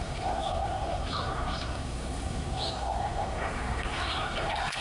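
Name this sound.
bird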